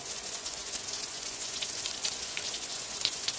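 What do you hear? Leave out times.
Steady rain: an even hiss of falling water with many small individual drop ticks scattered through it.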